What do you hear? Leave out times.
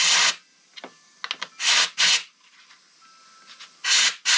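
Short bursts of compressed air from an air blow gun hissing into a motorcycle brake caliper, about nine in four groups, forcing the caliper piston out against a cloth-covered wooden block to test it.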